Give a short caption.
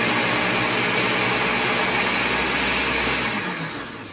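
High-power countertop blender running at full speed on raw cauliflower with no water added.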